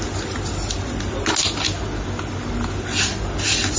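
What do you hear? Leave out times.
Plastic pry tool working around the plastic midframe of an Asus Zenfone Go X014D phone: scattered sharp clicks and snaps as the tool and the frame's clips are worked, with light handling noise between them.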